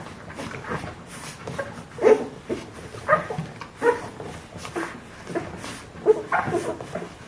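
Two-week-old Bernese Mountain Dog puppies whimpering and squeaking while nursing, in many short, irregular cries, the loudest a little over two and three seconds in.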